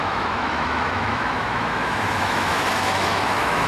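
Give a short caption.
An emergency vehicle siren wailing in slow rising and falling sweeps over steady city street traffic noise.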